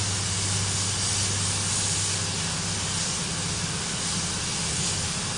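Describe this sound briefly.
Gravity-feed spray gun hissing as it sprays metallic paint, the hiss swelling and easing with the gun's passes, over a steady low machine hum.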